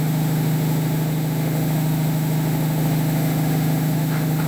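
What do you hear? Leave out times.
An engine idling steadily with a low hum throughout.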